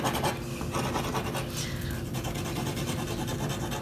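Toothpick scratching quickly back and forth through a thick layer of black wax crayon on paper, a faint rapid scraping. A low steady hum lies under it.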